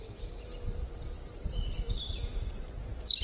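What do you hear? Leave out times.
Birds chirping faintly: short downward-sweeping chirps in a few runs.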